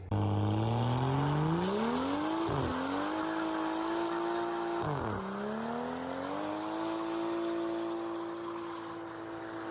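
BMW F-chassis car with an aftermarket valved exhaust revving hard through a burnout: the engine climbs steeply and holds at high revs, dropping sharply twice before rising again, over the hiss of spinning tyres.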